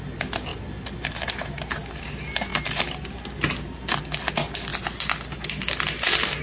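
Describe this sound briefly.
Foil wrapper of a Magic: The Gathering booster pack crinkling and tearing as it is opened by hand: a string of short, quiet crackles.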